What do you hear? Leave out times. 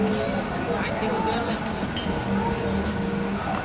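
Indistinct voices of people talking in the background over a steady low hum, with a few sharp clicks.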